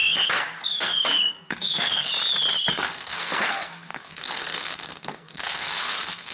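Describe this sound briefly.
Fireworks going off.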